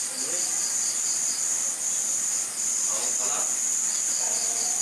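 Crickets chirring: a steady high trill with a few brief breaks, over a faster pulsing chirp a little lower. A faint distant voice-like sound comes in about three seconds in.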